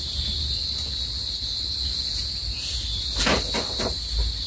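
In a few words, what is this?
insects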